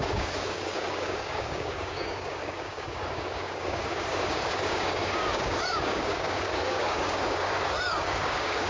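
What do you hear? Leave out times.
Waves washing on the shore, rising and falling steadily, with black-tailed gulls giving about half a dozen short calls that rise and fall in pitch.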